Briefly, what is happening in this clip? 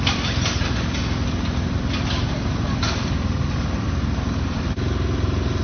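A steady low hum of a running engine, with a few short crackles over it.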